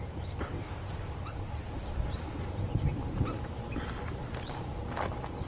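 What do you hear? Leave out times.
Lakeside wetland ambience: scattered short bird chirps and calls over a steady low rumble.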